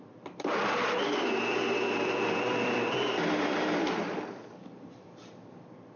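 Vitamix blender motor starting suddenly and running at high speed, pureeing cooked carrot soup until smooth. Its whine changes pitch a little past three seconds in, then the motor winds down and stops after about four seconds.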